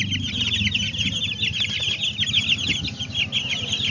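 A flock of young chicks peeping constantly, many short high-pitched cheeps overlapping one another.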